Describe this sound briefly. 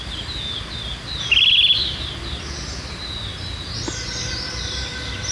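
Small birds calling.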